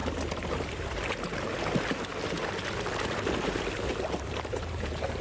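Koi splashing and thrashing at the pond surface in a feeding frenzy, scrambling for fish food: a dense, continuous patter of small splashes and slurps.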